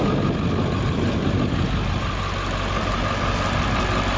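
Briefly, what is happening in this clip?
International 4700 dump truck's diesel engine idling steadily.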